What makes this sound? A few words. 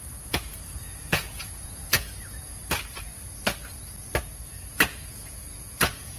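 digging tool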